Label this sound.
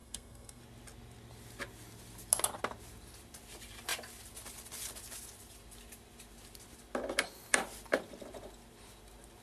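metal tools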